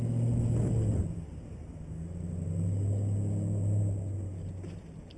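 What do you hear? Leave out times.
Two motor vehicles pass close by the bicycle one after the other, their engines droning.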